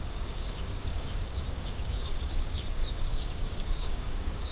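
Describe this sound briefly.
Outdoor ambience: a low wind rumble under continuous high-pitched chirping from small animals.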